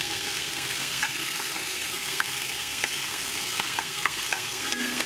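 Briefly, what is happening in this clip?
Sliced onions frying in hot oil in a steel cooking pot, a steady sizzle, as ginger-garlic paste, tomato and green chillies are tipped in for the tadka. Scattered sharp clicks run through it.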